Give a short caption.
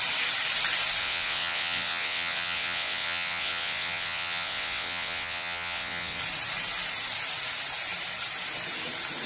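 Yogurt-marinated chicken drumsticks sizzling hard in hot oil in a frying pan, a dense, even hiss.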